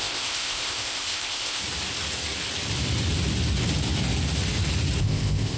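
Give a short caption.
Steady rain falling.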